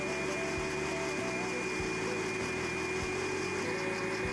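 Countertop blender running steadily, puréeing fried brown onions with boiling water into a smooth paste; its motor whine holds one even pitch throughout.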